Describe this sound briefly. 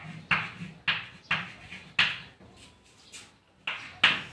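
Chalk writing on a blackboard: a run of short, sharp scratching and tapping strokes with brief quiet gaps between them.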